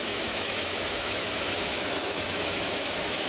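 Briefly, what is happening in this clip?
N gauge model trains running on the layout: a steady hissing rumble of small wheels rolling along the track.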